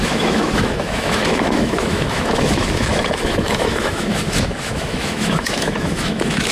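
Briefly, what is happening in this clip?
Mountain bike riding over a dirt trail: wind noise on the microphone with the rolling tyre noise and rattle of the bike, and sharp clicks and knocks as it goes over bumps.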